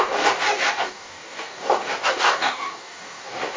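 Kitchen knife slicing raw pork on a wooden cutting board, the blade cutting through the meat and knocking and scraping on the wood in three short bouts of strokes.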